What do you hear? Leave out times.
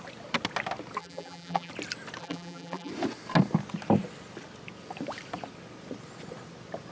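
Canoe being paddled slowly and quietly: scattered paddle strokes in the water and irregular knocks of wood against the hull.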